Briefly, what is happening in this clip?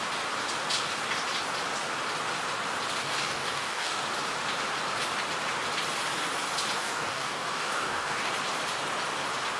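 Steady rain falling, an even hiss with scattered drop ticks.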